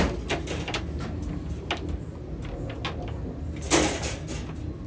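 A dog jumping into a metal wire crate, the crate rattling and clattering as the dog scrambles in and settles. A louder clatter comes about four seconds in.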